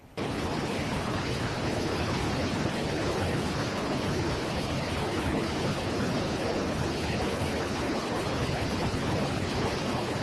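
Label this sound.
river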